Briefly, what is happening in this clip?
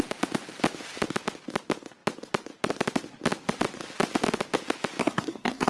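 Aerial fireworks bursting in rapid succession: a dense, continuous run of crackling pops and bangs.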